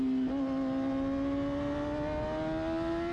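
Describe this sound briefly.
2013 Kawasaki Ninja ZX-6R 636's inline-four engine at full track pace: its note climbs as the bike drives out of corners and sweeps down as it slows into them, several times over, with a steady rush of wind over the bike.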